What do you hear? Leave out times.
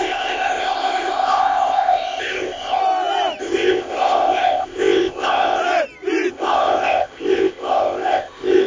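A crowd of supporters chanting the opposition leader's name together.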